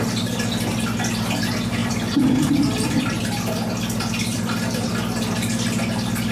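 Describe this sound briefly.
A steady low hum throughout.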